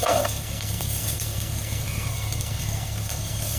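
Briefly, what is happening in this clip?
Open wood fire under a wire grill of catfish, with a steady low hum and light crackling.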